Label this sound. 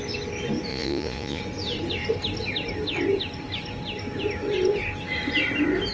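pigeon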